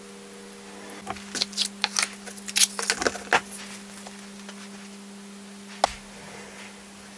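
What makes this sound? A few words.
paper tape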